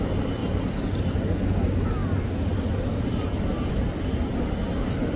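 Crowd noise of pilgrims walking around the Kaaba: a steady low rumble of many people moving and murmuring, with short high chirps repeating over it.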